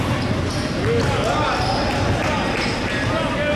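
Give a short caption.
Basketball bouncing a few times on a hardwood gym floor during free throws, with people talking in the echoing gym.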